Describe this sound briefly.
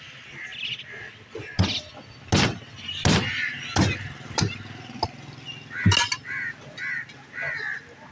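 Heavy butcher's cleaver chopping into the bone of a skinned bovine head on a wooden block: about a dozen hard strikes in two irregular runs. Crows caw repeatedly in the background.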